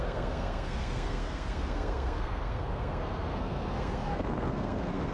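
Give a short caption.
Loud, steady wind rush buffeting the camera microphone as a speedflying wing flies fast and low down a mountain gully: the noise of the airflow at flight speed.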